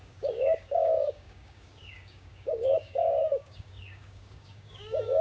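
Spotted dove cooing: three two-part coo phrases about two and a half seconds apart, each a short wavering note followed by a longer held note. Small birds chirp faintly in the background.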